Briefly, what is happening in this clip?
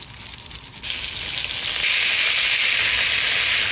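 Butter and minced garlic sizzling in a frying pan, stirred with a wooden spoon.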